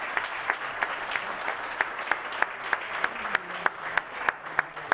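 A roomful of people applauding, with one clapper close by standing out in sharp, even claps about three a second.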